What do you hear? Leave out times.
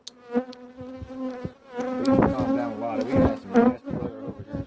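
Honeybees buzzing around an open hive, a steady hum.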